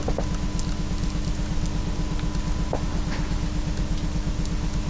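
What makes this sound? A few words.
hum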